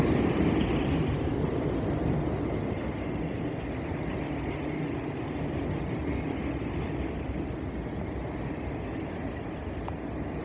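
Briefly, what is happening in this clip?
Freight train cars rolling past on steel rails.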